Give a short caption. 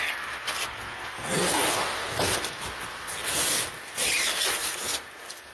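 A cardboard shipping box being cut open with a utility knife and its flaps pulled apart: irregular scraping, tearing and rustling of cardboard, with sharp knocks and clicks throughout.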